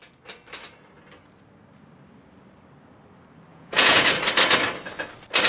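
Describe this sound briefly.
Metal barred security gate rattling as it is shaken by hand.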